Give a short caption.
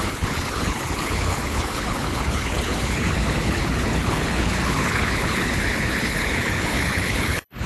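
Road traffic with city buses passing close by, a steady low rumble of engines and tyres.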